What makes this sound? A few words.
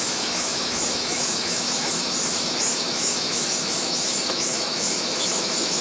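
insect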